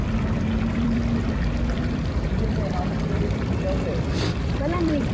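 Water pouring steadily from a stone street fountain's spouts into its basin.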